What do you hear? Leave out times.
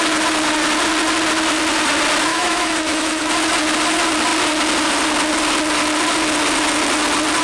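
Bag-type workshop dust collector running: a loud, steady drone of motor and fan with a constant hum and a rush of air.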